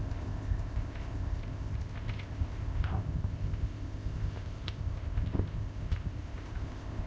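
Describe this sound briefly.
Steady low wind rumble on the microphone of a handlebar-mounted camera while riding a bicycle, mixed with tyre noise on the asphalt cycle path and a few light ticks from the bike.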